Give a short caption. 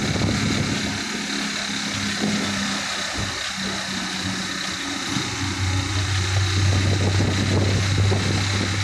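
A vehicle engine runs with road noise while driving.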